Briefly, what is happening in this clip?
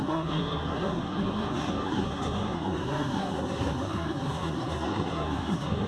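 Passenger train of the Darshan AC Express heard from on board as it runs in along a station platform: a steady rumble of the coach's wheels and running gear with a strong low hum.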